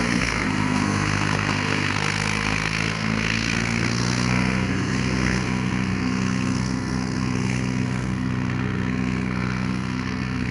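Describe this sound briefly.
Yanmar YM3000 tractor's three-cylinder 3T84 diesel engine running under load as it pulls a round baler.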